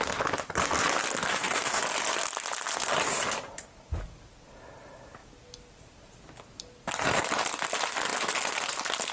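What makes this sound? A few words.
plastic bag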